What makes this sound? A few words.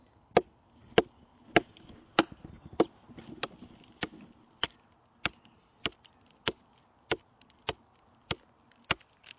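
wood knocking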